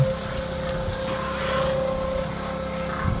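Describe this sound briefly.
Small electric cement mixer running, its drum turning and tumbling a batch of sifted earth and water for cob. A steady motor hum with an uneven rumble from the churning mix.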